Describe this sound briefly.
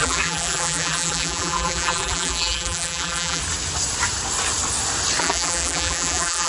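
Garden hose spraying water onto a pile of fish on concrete.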